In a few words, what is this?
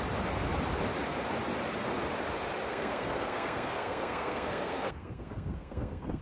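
river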